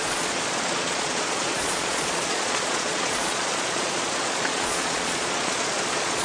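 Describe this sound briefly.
Steady rain.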